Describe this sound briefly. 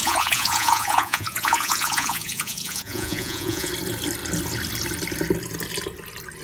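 Rice being washed by hand in a pot of water.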